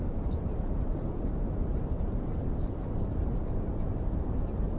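A steady, even low rumble of noise with no distinct events, like an aircraft-cabin or brown-noise background track.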